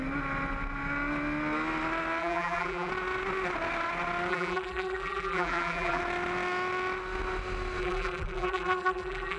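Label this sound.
race car engine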